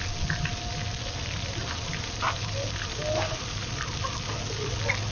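Splash pad water jets spraying and spattering onto the ground in a steady hiss, with faint short cries of distant children.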